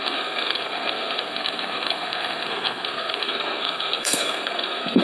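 Light handling of round nose pliers and metal rhinestone cup chain over faint room hiss: a short sharp click about four seconds in, then a soft low thump near the end.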